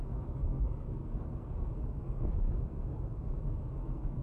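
Steady low rumble of a car driving, engine and tyre noise picked up by a dashcam inside the car.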